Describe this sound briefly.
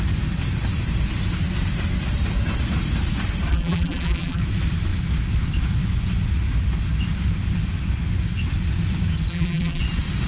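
Covered hopper cars of a freight train rolling past at close range.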